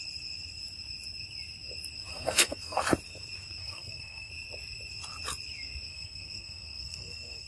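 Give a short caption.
Steady high-pitched drone of insects (crickets or cicadas) in two even tones, with a few brief rustles and knocks scattered through.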